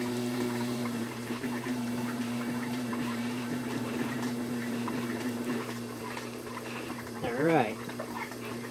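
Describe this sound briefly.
Electric pottery wheel running with a steady motor hum while wet hands press and smooth a broad slab of clay on the wheel head, making a soft wet rubbing and squelching sound.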